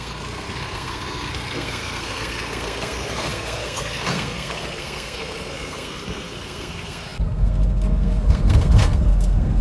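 Mahindra Bolero pickup's diesel engine idling steadily. About seven seconds in, it jumps to a much louder, deep steady rumble of the engine and tyres heard from inside the cab while driving.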